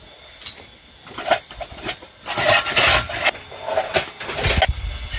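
Irregular clattering and knocking of hard objects, a burst of it in the middle stretch.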